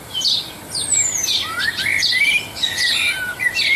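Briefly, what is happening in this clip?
Small garden songbirds chirping and twittering: a steady run of short, high repeated chirps, with stretches of lower, rapid twittering.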